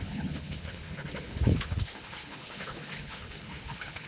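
Puppies panting, with a short low thump about one and a half seconds in.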